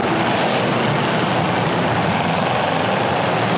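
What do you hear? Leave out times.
A pack of demolition derby car engines running hard and revving together, a loud continuous din.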